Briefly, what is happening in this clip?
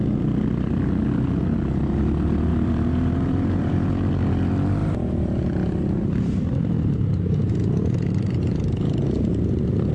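Off-road dirt bike engine running under way, its pitch rising and falling with the throttle as it is ridden along a trail.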